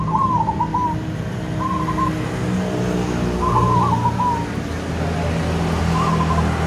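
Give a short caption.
Zebra dove (perkutut) cooing.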